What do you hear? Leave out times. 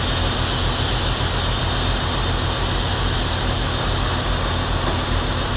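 Semi truck's diesel engine idling: a steady low hum under an even hiss.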